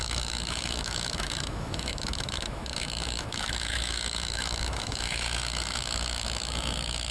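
Wind buffeting the microphone of a drone-mounted action camera: a steady low rumble under a faint hiss.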